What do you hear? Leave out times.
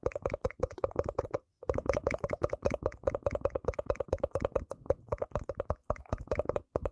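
ASMR mouth sounds made into the microphone through cupped hands.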